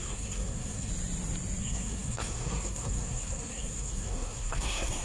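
Insects making a steady high-pitched drone over a low rumble, with a few faint clicks about two seconds in and near the end.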